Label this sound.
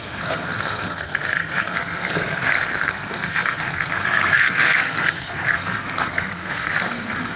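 toy tricycle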